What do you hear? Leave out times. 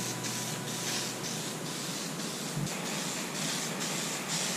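Aerosol spray paint can hissing in a string of short bursts as a light coat is sprayed on.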